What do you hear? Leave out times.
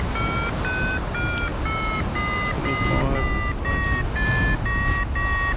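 Paragliding variometer beeping in a quick train of short beeps whose pitch rises and falls with the climb rate, signalling lift in a thermal, breaking off briefly a few times. Wind rushes over the microphone underneath.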